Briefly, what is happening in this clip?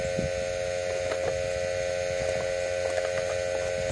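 A Predator 301cc single-cylinder engine running at a steady speed.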